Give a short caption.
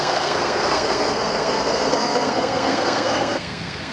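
Helicopter flying low overhead: steady rotor and engine noise with a faint high whine.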